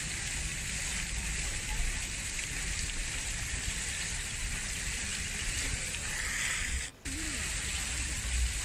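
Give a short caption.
Steady outdoor hiss with wind rumbling on the microphone, around a flock of feral pigeons feeding on a path.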